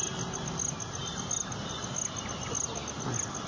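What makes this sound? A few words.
insect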